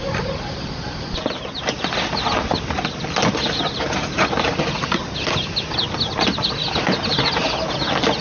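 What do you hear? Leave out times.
A crowd of day-old chicks and goslings peeping nonstop inside a ventilated cardboard shipping box.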